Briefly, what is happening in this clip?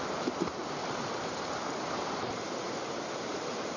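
Steady rush of water spilling over a dam weir, even and unbroken.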